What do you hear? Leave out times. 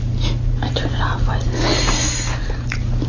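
Close-miked eating sounds: forks digging into layered crepe cakes, biting and chewing.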